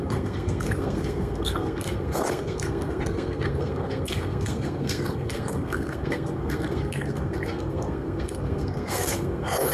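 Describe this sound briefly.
Close-miked chewing of goat-bone curry and rice, with scattered small clicks and a few louder sharp crunches. Some bites are of a hard, tough piece.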